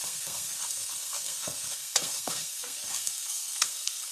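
Chopped onion frying in oil in a stainless steel pot, sizzling steadily, while a spatula stirs it, with a few short scrapes against the pot.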